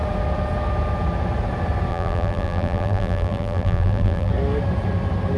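Dennis Trident double-decker bus's diesel engine running steadily under way, heard from inside the bus: a deep rumble with a whine that falls slowly in pitch.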